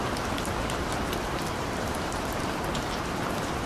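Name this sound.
rain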